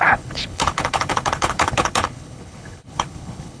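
Computer keyboard typed on by hands covered in socks: a fast run of key taps, about ten a second for over a second, then a single tap near the end.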